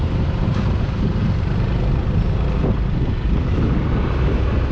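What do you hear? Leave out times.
Scooter riding noise: a steady low rumble of engine and wind on the microphone while under way.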